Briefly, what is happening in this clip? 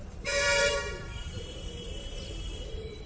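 Vehicle horns tooting a few times over a steady low rumble, one of them a quick double toot.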